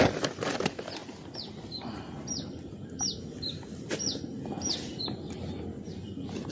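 A bird calling over and over, a run of short, high notes that each slide downward, about two a second. A burst of rustling in the first second is the loudest sound, with a few sharp clicks later on.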